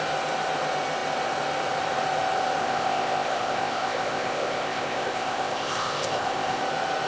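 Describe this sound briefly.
Kaleido M6 coffee roaster's fan running steadily with a constant whine, drawing air through a cooling tray of freshly dropped roasted beans.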